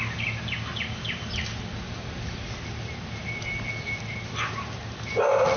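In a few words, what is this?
puppy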